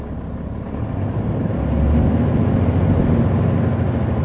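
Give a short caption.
The bus's Caterpillar C13 ACERT diesel engine runs steadily, heard from the rear seats.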